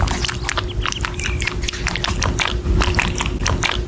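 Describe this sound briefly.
Rabbit chewing and biting into a ripe strawberry.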